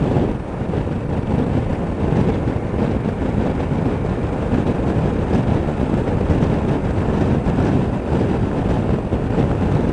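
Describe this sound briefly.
Honda Deauville NT650V's V-twin engine running at steady road speed, mixed with wind noise on the microphone.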